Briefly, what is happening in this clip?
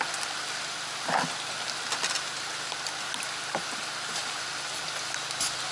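Light rain pattering.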